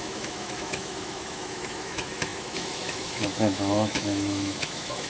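Water poured in a steady stream into a cooking pot onto chopped Chinese cabbage, making a steady hiss, while the pot is filled to about three-quarters for simmering rice.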